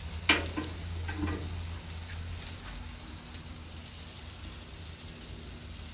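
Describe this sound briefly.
Italian sausages and onions sizzling steadily on a Blackstone flat-top griddle, with a few sharp knocks.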